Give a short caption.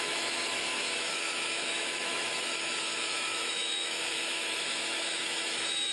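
Benchtop table saw running with a steady motor whine while a plexiglass sheet is fed through the blade.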